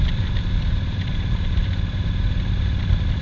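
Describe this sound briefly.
Cruiser motorcycle's engine running steadily at road speed, heard from the rider's seat, mixed with wind noise on the microphone.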